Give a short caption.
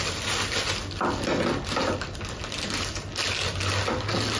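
Clear plastic bag crinkling and rustling in irregular bursts as small facial-machine attachments and a red hose are unwrapped by hand.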